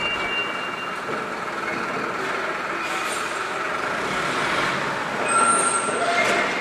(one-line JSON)
{"title": "Staré Mesto, Slovenská republika - garbage men", "date": "2013-08-12 08:00:00", "description": "typical sound (noise) from 01:10 min", "latitude": "48.16", "longitude": "17.11", "altitude": "156", "timezone": "Europe/Bratislava"}